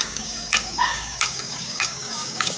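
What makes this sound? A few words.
screwdriver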